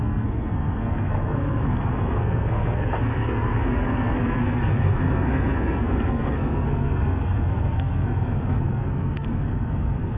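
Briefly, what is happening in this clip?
Diesel locomotive passing close by.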